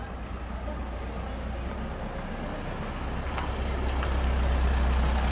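A motor vehicle's low engine and road rumble on the street, growing louder over the last few seconds as it approaches.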